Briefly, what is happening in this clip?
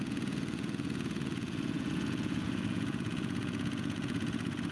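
Single-cylinder diesel engines of Kubota two-wheel walking tractors running steadily under load as they pull loaded rice trailers through mud. The sound shifts abruptly a few times.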